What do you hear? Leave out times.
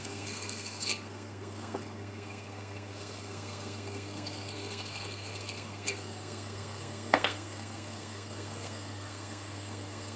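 Shimpo RK10 electric potter's wheel running with a steady motor hum, while hands rub against the spinning wet stoneware bowl in several short scraping passes. A few sharp clicks break through.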